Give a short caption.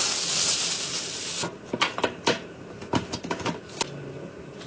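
A plastic bag crinkling and rustling softly as scone dough is squeezed and kneaded inside it.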